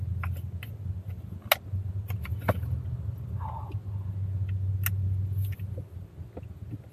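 Car engine running, heard from inside the cabin as a steady low hum, with irregular sharp clicks scattered over it.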